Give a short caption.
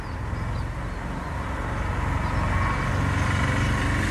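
Steady low vehicle noise from outdoor traffic, an even rumble that slowly grows louder.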